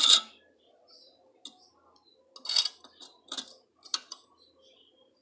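Metal hand tools being handled in a tool bucket: a short rattle, then four or five separate clicks and clinks spread over the next few seconds.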